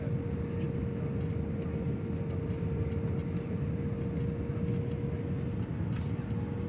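Steady airliner cabin noise on descent, heard from a window seat over the wing: a constant low rumble of engines and airflow with a steady mid-pitched hum running through it.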